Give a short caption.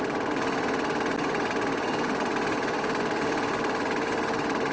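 Film projector running: a steady mechanical whir with a fast, even clatter that does not change in speed or pitch.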